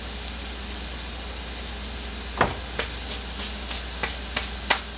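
Chopped red onions and green bell peppers sizzling steadily in oil in a frying pan. From about halfway, a string of sharp clicks and knocks from the wooden spoon stirring against the pan.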